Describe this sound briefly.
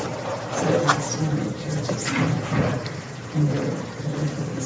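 Indistinct chatter of people talking in a room, too faint to make out.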